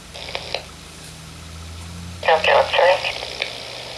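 Police radio traffic heard through a trunking scanner's speaker: a brief burst under a second in, then a thin, tinny radio voice transmission from about two and a half seconds in.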